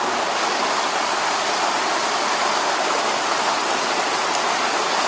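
Steady rushing of a fast-flowing stream's current, an even hiss of water with no sudden sounds.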